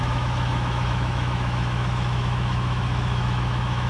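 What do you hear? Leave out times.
Heavy diesel truck engine running steadily at low speed while slowly pulling a heavy load, a deep even hum with no revving.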